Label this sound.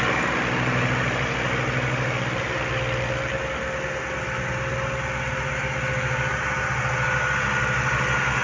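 tractor engine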